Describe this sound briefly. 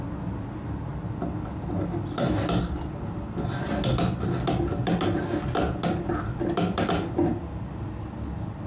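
Sharp plastic clicks as a screwdriver turns the cross-head adjusting screw on a toilet cistern's fill valve to set the water level. The clicks come irregularly in two runs.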